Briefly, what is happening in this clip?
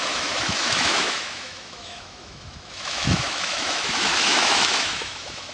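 Small waves washing up on a sandy beach.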